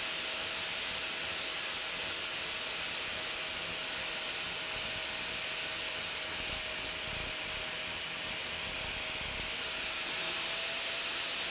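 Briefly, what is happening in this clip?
DeWalt angle grinder with a grinding wheel, grinding a flat landing (root face) onto the bevelled knife edge of a steel plate: a steady motor whine with a loud grinding hiss.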